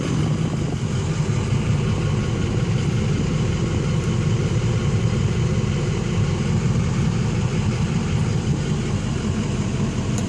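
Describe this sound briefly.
The 2004 Ford F-450 Super Duty's 6.0 Power Stroke V8 turbo-diesel, heard from inside the cab.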